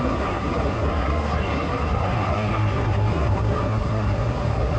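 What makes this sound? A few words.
train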